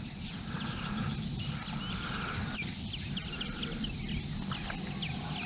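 Steady insect chorus, a constant high-pitched buzz, with a single faint click about halfway through and a few more near the end.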